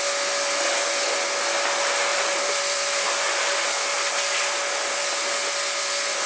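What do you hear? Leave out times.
Pressure washer spraying steadily: the water jet hisses over a steady motor hum as it rinses degreaser out of an engine bay.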